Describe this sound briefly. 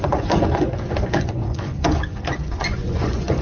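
Hands fitting a black wire into a three-pole miniature circuit breaker's output terminal: a run of small plastic and metal clicks and taps with cable rustle.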